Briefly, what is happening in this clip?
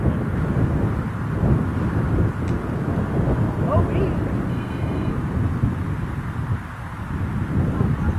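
Wind buffeting and rumbling on an outdoor microphone, steady throughout.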